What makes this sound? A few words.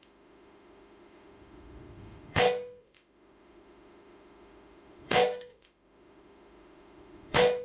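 air pistol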